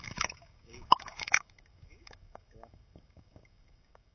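Water splashing as a largemouth bass is released by hand and the camera plunges underwater, loudest twice in the first second and a half. This is followed by a run of faint, muffled underwater ticks and bubbling that fade out.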